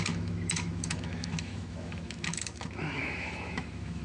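Ratchet handle clicking a few times on a thread tap in the stripped spark plug hole of an outboard cylinder head, with light metal-on-metal clicks, over a steady low hum. A short hiss about three seconds in.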